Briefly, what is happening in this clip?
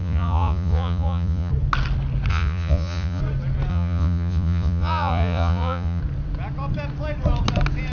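Spectators' and players' voices calling and chatting at a distance, over a steady rumble of wind on the microphone.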